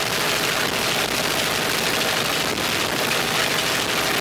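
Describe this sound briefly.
Left engine of an Ilyushin Il-14T, a Shvetsov ASh-82T fourteen-cylinder twin-row radial, running steadily at an even speed.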